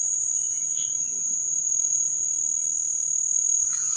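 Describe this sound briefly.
Garden ambience.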